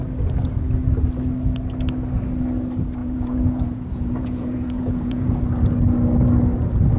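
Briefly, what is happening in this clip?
Steady low hum of an electric trolling motor pushing the boat at trolling speed, under an uneven low rumble of wind buffeting the microphone.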